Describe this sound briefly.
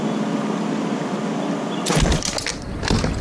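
Steady low background hum.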